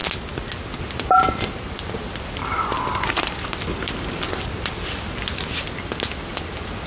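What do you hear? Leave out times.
Small wood campfire crackling.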